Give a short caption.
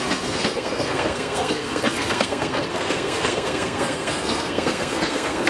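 Narrow-gauge passenger carriages rolling past, their wheels making a steady clatter over the rail joints.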